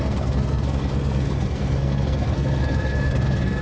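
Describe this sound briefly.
Helicopter in flight heard from on board: a loud, steady rotor and engine drone with a thin, steady whine on top.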